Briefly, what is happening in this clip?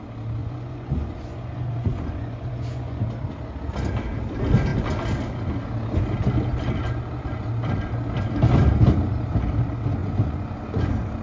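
Mack LR garbage truck with a McNeilus side-loader body running with its hydraulic grabber arm lifting and dumping a recycling tub into the hopper, with a series of loud clanks and bangs from the tub and arm. Late on.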